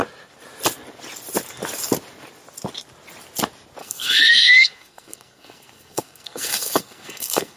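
Footsteps crunching on dry grass and stony ground, irregular and scattered, with a denser patch near the end. About four seconds in, a short high whistle rising in pitch is the loudest sound.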